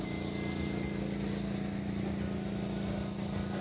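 A small engine running steadily, giving a constant low hum that does not change in pitch or level.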